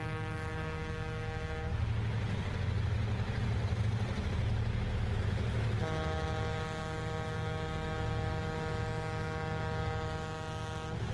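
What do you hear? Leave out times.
Diesel freight locomotive's air horn sounding a level-crossing warning as the train approaches.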